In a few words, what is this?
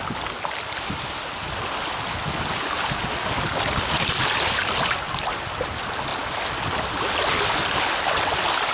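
river water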